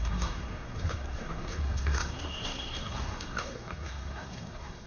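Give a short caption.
Close-miked chewing of rice and prawn curry, with irregular small wet clicks. Fingers squish and mix food on a steel plate.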